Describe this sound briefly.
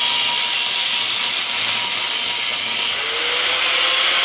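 A workshop power tool running without a break, a steady rasping hiss throughout.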